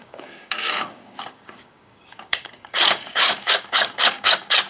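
Cordless impact driver hammering a bolt home in the engine's crankcase, a rapid even run of about five impacts a second that starts about three seconds in. Before it come light clicks and a brief scrape as the tool and bolt are handled.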